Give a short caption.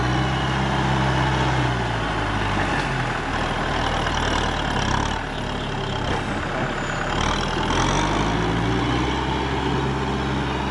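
Tractor engine working hard under load in deep mud, its pitch rising and falling repeatedly as it revs, with a few sudden changes in sound.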